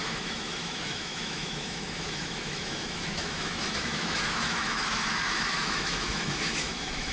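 Battery-powered Plarail toy trains running on plastic track: a steady motor whir with the rattle of wheels on the rails, growing louder for a couple of seconds in the middle as a train passes close. A few sharp clicks near the end.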